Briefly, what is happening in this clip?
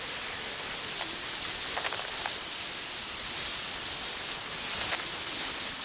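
Handheld vacuum with a brush attachment running, a steady airflow hiss with a high motor whine, as it sucks dust off a bass speaker cone.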